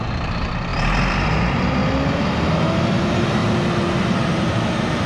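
Renault tractor unit's diesel engine revving under load as the truck turns on wet asphalt. It grows louder about a second in, the revs climb gradually and then hold, and the truck does not manage to break into a drift.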